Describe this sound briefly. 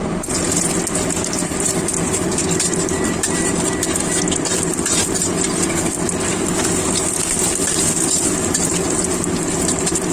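Chopsticks beating eggs in a ceramic bowl, a rapid clicking against the bowl over a steady low hum.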